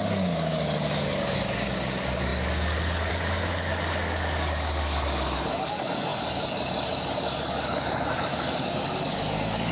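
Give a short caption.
Heavy diesel engines of a loaded timber truck and a crawler bulldozer working a hill climb under load.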